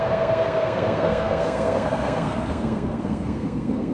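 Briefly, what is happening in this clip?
Two coupled Bernina Railway ABe 4/4 I electric railcars (nos. 30 and 34) running past on the metre-gauge line.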